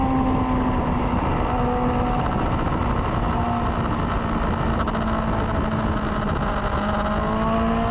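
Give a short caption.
Sport motorcycle engine pulling at highway speed.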